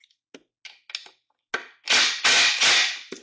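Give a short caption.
Cordless DeWalt impact driver hammering screws tight into the wooden stool frame.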